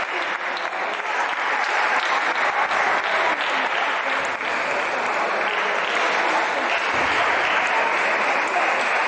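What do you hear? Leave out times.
Steady clatter of a busy table tennis hall: balls clicking off tables and rubber paddles at many tables at once, blending into an applause-like din with voices mixed in.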